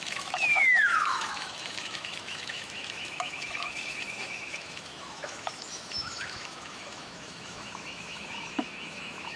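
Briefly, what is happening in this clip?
Forest birds calling.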